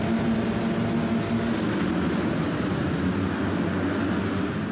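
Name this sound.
motorcycles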